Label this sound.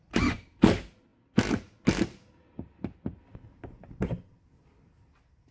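broom handle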